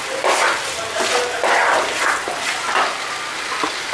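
Spatula stirring and scraping a thick banana-flower and potato mixture around a non-stick kadai, with a light sizzle of frying underneath. The scraping comes as several separate strokes.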